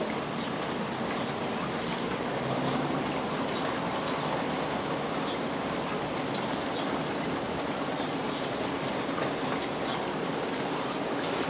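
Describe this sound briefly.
Rain falling steadily, with scattered drops tapping close by.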